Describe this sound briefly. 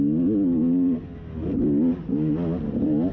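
Off-road dirt bike engine under constant throttle changes, its pitch rising and falling over and over as it revs up and drops back, with brief dips a few times as the throttle is rolled off.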